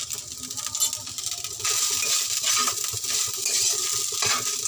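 Pasta and vegetables sizzling in a non-stick frying pan while a metal spatula stirs through them, scraping and clicking against the pan. The sizzle grows louder about one and a half seconds in.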